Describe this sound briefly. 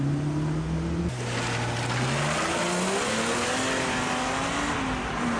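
Car engines accelerating away, the pitch climbing and dropping as they rev and change gear.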